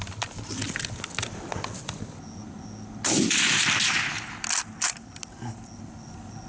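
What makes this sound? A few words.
rifle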